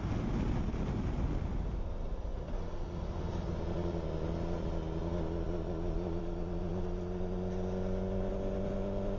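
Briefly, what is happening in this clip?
Motorcycle engine running at highway speed with heavy wind noise on the microphone.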